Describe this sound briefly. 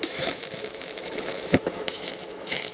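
Stick (MMA) arc welding on steel plate: the arc crackles and sizzles steadily with sharp pops, laid down in several runs broken by short pauses.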